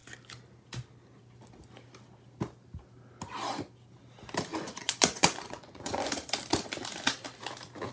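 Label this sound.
packaging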